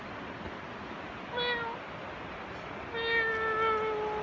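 Two meows: a short one about one and a half seconds in, then a long, drawn-out one from about three seconds, its pitch holding steady and sinking slightly toward the end.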